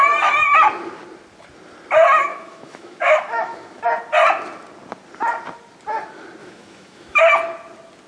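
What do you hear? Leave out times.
Beagles baying while trailing a rabbit.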